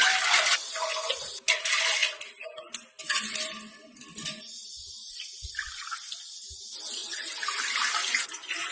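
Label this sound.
pouring water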